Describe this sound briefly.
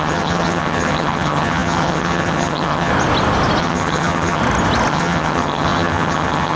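Steady outdoor background noise with many short, faint high-pitched chirps or ticks scattered throughout.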